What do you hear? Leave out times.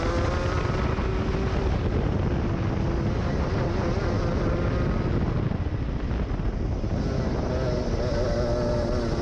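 A 23 hp go-kart engine running hard at speed, its note climbing and dropping several times as the kart speeds up and slows, over a constant low rush of noise.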